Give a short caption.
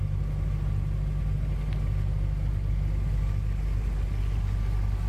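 A hired canal boat's inboard engine running steadily at low cruising speed, a loud, even drone.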